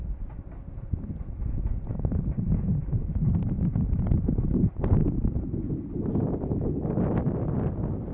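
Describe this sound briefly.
Wind buffeting the microphone: a low, uneven rumble that rises and falls in gusts.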